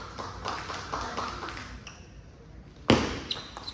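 Celluloid-type table tennis ball striking rackets and the table: light ticks in the first two seconds, then one loud sharp hit about three seconds in and quick ringing clicks of a rally starting.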